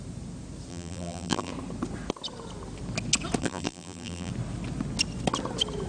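Tennis crowd murmuring between points, with scattered short sharp clicks and knocks.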